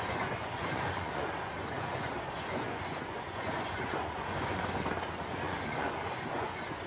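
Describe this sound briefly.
Horn of twin WDM-3D diesel locomotives.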